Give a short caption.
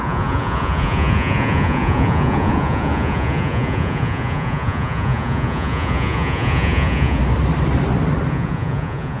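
Road traffic passing close by.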